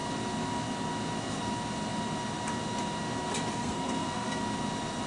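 Steady whir and hum of 2-inch Ampex quad videotape machines and other running equipment in a broadcast machine room, with a steady high tone. There are a few faint clicks in the middle of the stretch.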